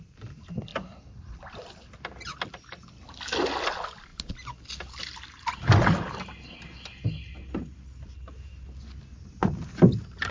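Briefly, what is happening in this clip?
Fishing from a small boat: repeated knocks and rattles of the rod and gear against the hull, with two longer splashy swells as a hooked shellcracker (redear sunfish) is fought at the surface.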